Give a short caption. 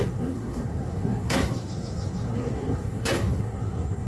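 A small child slapping a wet cloth down onto a wet concrete floor, as in hand-washing laundry.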